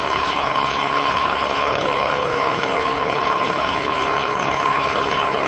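Leaf blower running steadily at full blast, holding a tennis ball up in its airstream. A steady high whine runs through it, and a lower tone comes in about one and a half seconds in and slowly drops in pitch.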